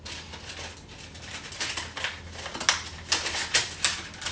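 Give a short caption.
Paper envelope being handled and opened by hand: a run of short, crisp paper rustles and crinkles.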